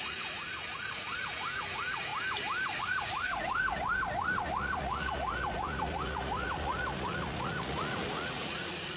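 Ambulance siren in a fast yelp, sweeping up and down about three times a second over a steady hiss. It grows louder toward the middle, fades again, and cuts off suddenly near the end.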